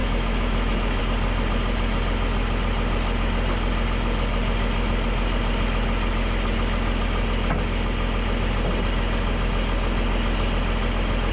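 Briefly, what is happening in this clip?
Caterpillar D6D crawler dozer's diesel engine idling steadily.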